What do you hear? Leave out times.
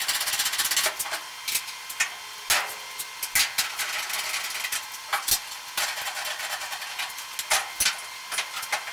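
1963 Chevy truck's steel front fender being set against the cab and rocker panel and shifted into line: irregular metal clanks and knocks.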